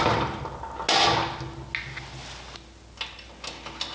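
Steel hydraulic quick-coupler fittings being handled and fitted together. There are two sharp metallic clacks about a second apart, each ringing out briefly, then a few lighter clicks.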